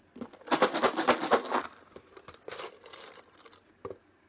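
Raffle tickets being shaken and stirred inside a lidded box: a dense rattle of rapid clicks and rustles for about a second, then lighter, scattered rustling and a single click near the end.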